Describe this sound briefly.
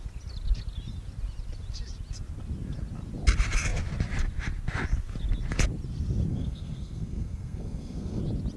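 Wind rumbling on the microphone of a body-worn GoPro.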